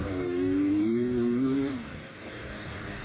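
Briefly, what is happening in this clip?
KTM 300 two-stroke dirt bike engine running hard under the rider, its pitch climbing and dropping over and over as the throttle is worked through the track's straights and turns.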